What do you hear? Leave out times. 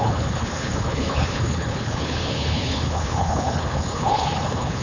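Forest birds calling.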